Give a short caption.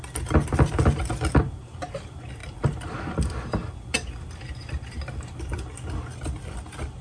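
Wire whisk beating thin clafoutis batter of eggs, sugar, flour and milk in a glass bowl, its wires clicking rapidly against the glass.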